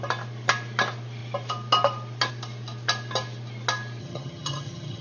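A kitchen utensil clinking and scraping against a stainless steel frying pan as fried shrimp heads and tomato are scraped out into a blender jar: irregular metallic clinks, a few a second, some ringing briefly, over a steady low hum.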